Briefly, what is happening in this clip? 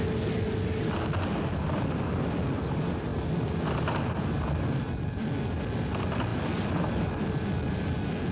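A steady, loud, low rumbling drone with no breaks.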